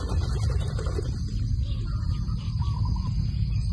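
Hands scrabbling and rustling in wet grass and mud while digging a crab out of its burrow, over a steady low rumble. A faint bird call sounds about three seconds in.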